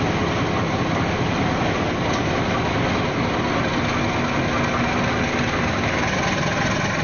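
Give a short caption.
Diesel engine of a CC201 diesel-electric locomotive running steadily at an even pitch.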